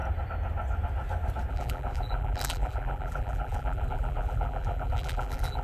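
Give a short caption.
Steam locomotive working steadily, its exhaust chuffing over a deep rumble, with a few sharp clicks.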